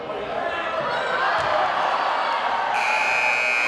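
Basketball game in a gym: players' and onlookers' voices and a ball bouncing on the court. About three seconds in, a scoreboard buzzer starts, one steady harsh tone.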